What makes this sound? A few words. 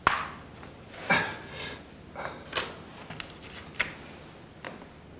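knocks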